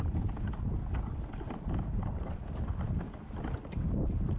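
Footsteps walking along a dirt and grass track, with wind blowing on the microphone.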